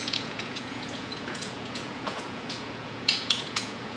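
Light metallic clicks and clinks of a hand tool and small screws being handled at a motorcycle's handlebar control housing, a few scattered ones then a quick cluster about three seconds in.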